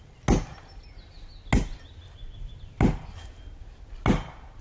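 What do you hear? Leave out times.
Double-bit axe chopping into the trunk of a standing pine.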